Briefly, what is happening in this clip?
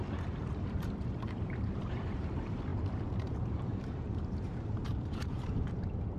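Steady wind and surf noise on the microphone, with scattered sharp clicks and scrapes of a steel chisel against mussel shells and rock as giant mussels, held by very tough byssal threads, are pried and twisted off.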